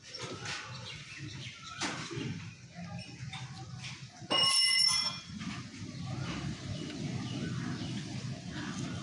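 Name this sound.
metal ring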